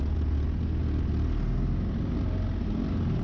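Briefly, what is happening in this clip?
Farm loader tractor's engine running steadily while the tractor drives along, heard close from the operator's seat.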